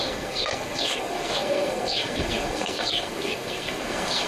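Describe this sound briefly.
Small birds chirping in a steady, dense chorus of short high chirps, with a few sharp clicks.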